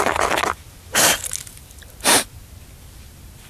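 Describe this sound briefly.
A stone pestle ground round and round in a bedrock granite mortar hole.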